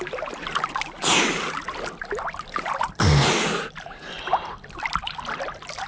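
Water lapping and trickling against a camera held at the surface, with two loud, breathy huffs from a winter swimmer in cold water, about a second in and again about three seconds in.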